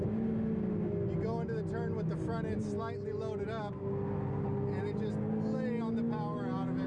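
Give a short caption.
Ferrari 488 Pista's twin-turbo V8 running hard at high revs on a fast lap, its pitch easing and rising a little with throttle and corners, over steady road and tyre noise.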